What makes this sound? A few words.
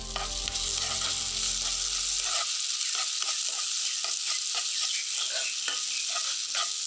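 frying pan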